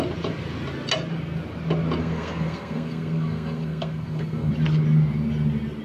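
Light metal clicks and taps from parts being handled on a small engine's casing, over a steady low hum, with a short harsh rush of noise about six seconds in.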